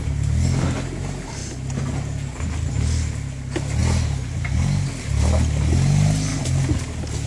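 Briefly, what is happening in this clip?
A Jeep Wrangler TJ engine revving up and down under load as it tows a stalled GMC truck on a strap over a rocky trail, while the towed truck's body clatters and knocks over the rocks.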